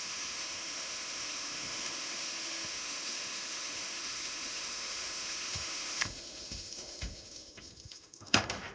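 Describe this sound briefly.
Garden hose with a hose-end sprayer jetting soapy water onto a metal gas grill.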